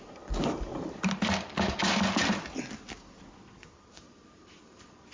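A rapid, clattering run of knocks and scrapes on a hardwood floor, starting about half a second in and dying away about three seconds in, followed by a few faint ticks.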